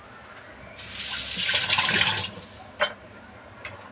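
A rushing, water-like hiss that swells about a second in and fades out over about a second and a half, followed by two faint clicks.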